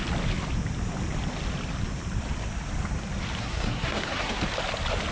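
Wind buffeting the microphone aboard a small boat: a steady low rumble with a hiss of water beneath.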